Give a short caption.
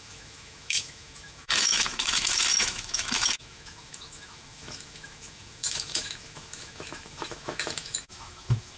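Wooden mallet knocking pecans on a wooden cutting board to crack their shells.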